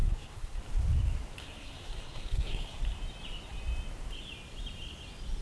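Trail-camera forest ambience: low rumbling noise with a single sharp knock about two and a half seconds in, and a small bird singing high, quick chirping phrases from about one and a half seconds in until near the end.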